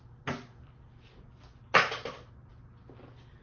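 Objects being handled and set down on a desk: a small knock about half a second in, then a louder, sharp knock a little past halfway.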